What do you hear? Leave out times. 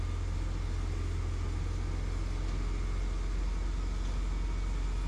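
Tractor engine running steadily, a low even drone, as it pulls a plow slowly along the floor.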